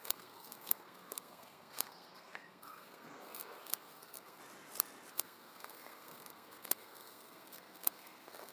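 Small pair of scissors snipping the stems of ponnaganti kura (sessile joyweed) greens: about ten sharp snips at irregular intervals, roughly one a second, with a faint rustle of leaves between them.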